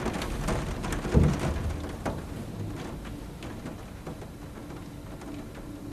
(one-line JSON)
{"title": "Poschiavo, Eintritt in die Kirche", "date": "2011-07-17 15:10:00", "description": "Regen Regen Eintritt Kirche Ruhe", "latitude": "46.33", "longitude": "10.06", "altitude": "1015", "timezone": "Europe/Zurich"}